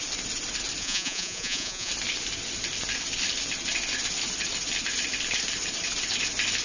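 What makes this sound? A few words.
sizzling oil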